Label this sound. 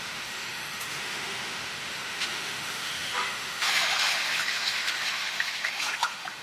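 fish splashing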